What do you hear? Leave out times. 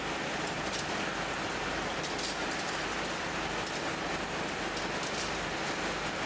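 Scrap metal shredding and sorting line running: a loud, steady machinery drone with a low hum and light scattered clicks.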